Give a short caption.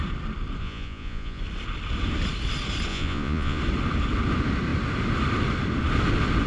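Wind buffeting the microphone of a camera moving fast down a groomed ski slope, with the hiss and scrape of sliding over packed snow.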